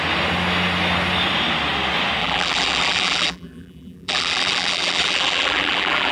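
Steady rushing hiss of background noise. It cuts out almost completely for under a second about halfway through, then resumes.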